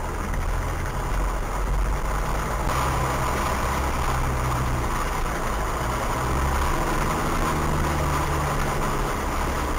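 A 4x4's engine running at low revs as it crawls along a rutted, muddy lane, heard from inside the cab; the engine note shifts up and down every second or two as the revs change. A rushing noise grows louder about two and a half seconds in.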